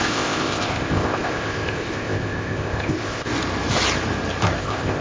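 Boat under way on choppy sea: a steady low engine hum under rushing water and wind on the microphone. About three seconds in it cuts off sharply, followed by a few short sharp knocks.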